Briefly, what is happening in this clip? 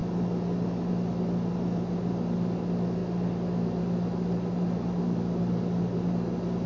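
Room background noise: a steady low hum under an even hiss, unchanging throughout.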